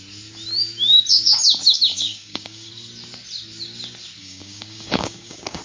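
Double-collared seedeater (coleiro) singing one quick phrase of rapid, high sweeping notes, lasting under two seconds, over a low steady hum. A sharp knock sounds near the end.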